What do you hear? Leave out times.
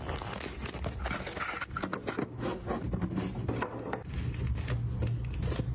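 Close-up handling of plastic storage boxes and wrapped packs: frequent taps and clicks with scraping slides as packs are set into a clear plastic bin.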